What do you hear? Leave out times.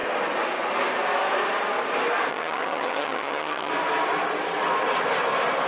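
Airbus A320-family twin-jet airliner climbing out after takeoff, its engines giving a loud, steady roar.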